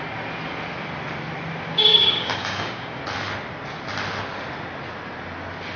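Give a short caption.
Electric arc welding on a steel grill frame: the arc crackling and hissing steadily over the low hum of the welding machine.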